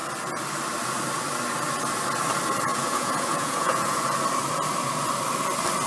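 Marinated chicken thighs sizzling on a hot grill grate: a steady hiss that grows louder about one and a half seconds in.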